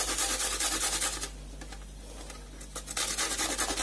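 Garlic clove rubbed on the fine side of a stainless steel box grater: rapid scratchy rasping strokes, in two spells with a pause of about a second and a half between.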